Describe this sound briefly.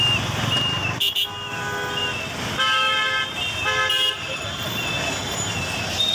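Heavy city street traffic in a jam: engines running under repeated vehicle horn honks.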